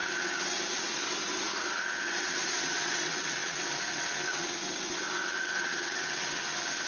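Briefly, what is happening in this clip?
Belt grinder running, its abrasive belt grinding the steel hammer head with a steady hiss.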